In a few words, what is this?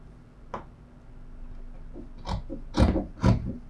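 scissors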